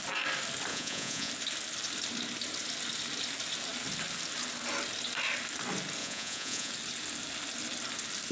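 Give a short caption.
Ground spice paste of shallots, garlic, ginger and chilli sizzling in hot oil in an aluminium wok as it is stirred with a metal ladle.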